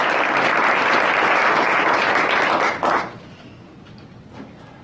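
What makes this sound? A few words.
applause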